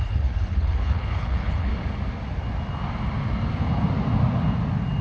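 Twin-engine narrowbody jet airliner climbing out after takeoff at full power: a heavy, steady low rumble from its jet engines, with a faint high whine over it, slowly fading as it pulls away.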